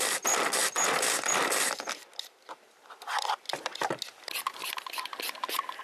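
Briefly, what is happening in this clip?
Handheld vegetable peeler scraping potatoes in quick, irregular strokes.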